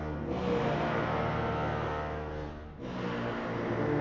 Sound effects > Other mechanisms, engines, machines
Hammer drills
The sounds of renovation in a large hangar Tascam DR100 Mk3 and Built-in UNI microphones I wasn't prepared for the recording and didn't have any windshields for the microphones, which is why there are some slight gusts of wind. I hadn't planned on recording, and I just happened to have the recorder with me.